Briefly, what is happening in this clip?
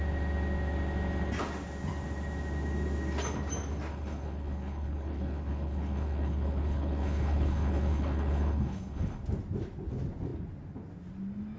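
Stockholm Metro C6 subway car standing at a station platform: a steady low hum, bursts of air hiss, a few knocks and a long high beep.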